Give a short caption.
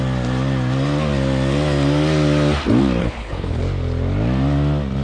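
Enduro motorcycle engine revving hard on a steep hill climb, its pitch climbing with the throttle and breaking off briefly in quick blips as the rider works the throttle.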